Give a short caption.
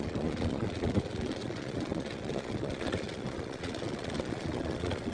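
Motorcycle engine running while riding, with wind and road noise rushing over the microphone.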